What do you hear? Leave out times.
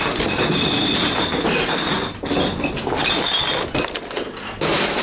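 Bags of empty bottles being heaved into a truck's cargo box: plastic bags rustling and the bottles inside clinking and clattering, with a few heavier thuds as bags land.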